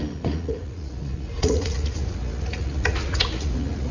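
Boiled eggs in thick balado chili sauce sliding and plopping out of a tilted metal wok into a stainless steel bowl: soft wet squelches with scattered light clicks.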